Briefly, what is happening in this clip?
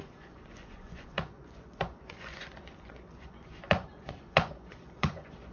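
White plastic rice paddle knocking and scraping against a clear plastic mixing bowl while stirring cooked rice with toppings. About eight sharp knocks.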